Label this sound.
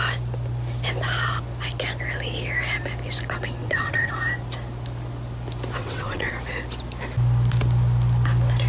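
whispering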